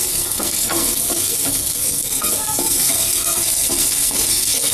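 Whole cumin, bay leaves and chillies sizzling in hot mustard oil, with a wooden spatula scraping across the pan every second or so as they are stirred: a dal tempering (phoron) being fried.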